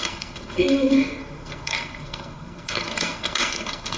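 Powder bleach being poured from a sachet into a plastic cup: the packet crinkling, with light ticks and taps against the cup and a cluster of sharp ticks about three seconds in.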